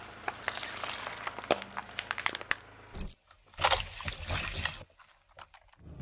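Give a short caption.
Plastic soda bottle packed with water beads crackling and cracking under a rolling car tyre, a dense run of sharp clicks and pops.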